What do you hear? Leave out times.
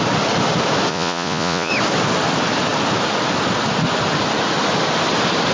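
Small ocean waves breaking and washing in over a shallow sandy beach: a steady surf wash.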